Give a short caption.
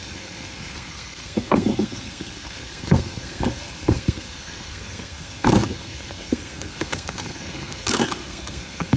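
Knife cutting through a whole raw chicken along the backbone on a wooden cutting board.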